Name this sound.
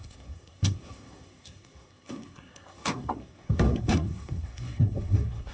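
boat hull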